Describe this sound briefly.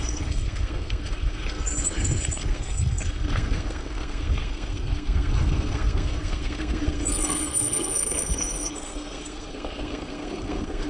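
Mountain bike rolling fast down a rocky dirt trail: tyres crunching over gravel and stones, the bike bumping and rattling, and wind rushing on the body-mounted microphone. Several short high-pitched squeals cut in.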